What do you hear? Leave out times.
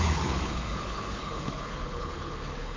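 Subaru Legacy B4 2.0i's flat-four boxer engine. After a few clicks it runs steadily.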